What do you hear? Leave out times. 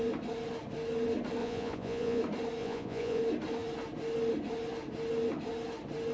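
Canon PIXMA MG2551S inkjet printer printing its print head alignment page.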